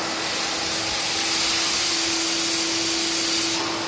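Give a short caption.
Canister vacuum cleaner running steadily with a constant motor hum, its floor nozzle sucking across rough concrete stair treads.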